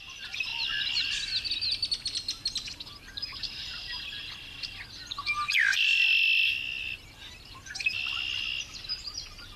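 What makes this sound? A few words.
birds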